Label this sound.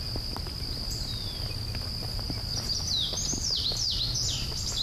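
songbird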